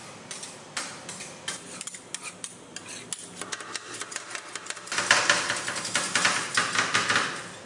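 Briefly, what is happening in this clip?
Metal spatulas tapping and scraping on the steel cold plate of an ice cream roll maker, chopping the ingredients into the ice cream.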